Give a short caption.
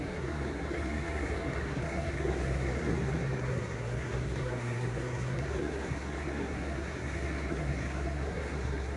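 Bobcat S450 skid-steer loader's diesel engine running steadily as the machine scoops and carries a bucket of stone dust.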